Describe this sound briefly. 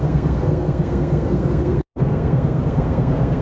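Steady low engine drone of a large container ship under way, a constant hum with no rise or fall.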